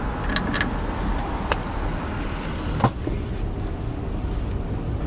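Steady rumble of street traffic, with a few light clicks and one sharper knock about two and a half seconds in.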